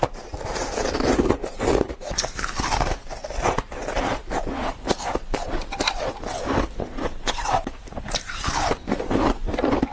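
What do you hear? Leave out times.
Carbonate ice being bitten and chewed: a continuous stream of crisp, crackling crunches as the frozen discs break between the teeth.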